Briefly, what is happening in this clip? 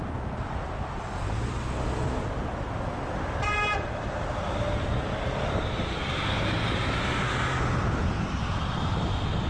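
Car driving through city traffic: a steady low road and engine noise with other cars passing.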